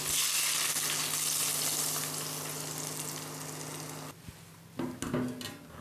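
Hot olive oil poured over a pot of stuffed grape leaves, sizzling: loudest about half a second in, then fading over the next few seconds, over a steady low hum that stops at the same moment. A few light knocks follow near the end as a pot lid is handled.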